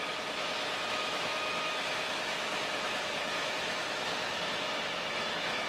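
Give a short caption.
Fire engines running steadily: a loud, even engine drone with a constant whine on top.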